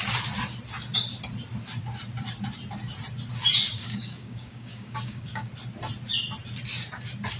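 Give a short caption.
Paintbrush strokes scratching and swishing on a cardboard cutout, in short, uneven bursts, with a few brief high squeaks, over a steady low hum.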